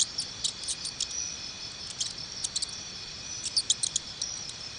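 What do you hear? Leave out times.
Insects chirping steadily in a chorus.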